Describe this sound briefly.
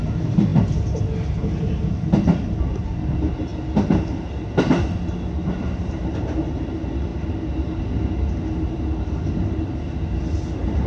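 Electric train running along the track, heard from inside the front cab: a steady rumble of wheels on rail.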